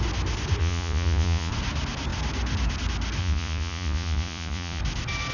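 Ghost Tube ghost-box app playing steady static hiss, chopped by rapid, even pulses several times a second as it sweeps, with a low rumble underneath.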